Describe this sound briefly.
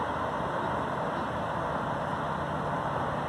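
Steady rush of distant freeway traffic on Interstate 80.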